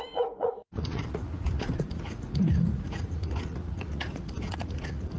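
A cat crunching dry kibble close up: a rapid, dense run of crisp crunching clicks, with one louder, deeper thump about two and a half seconds in. Before it, in the first second, a few short high animal cries.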